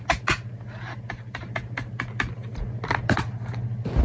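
A quick run of light clicks, about six a second, like typing or clicking, with two louder clicks, one about half a second in and one near the end. A steady low hum runs beneath them.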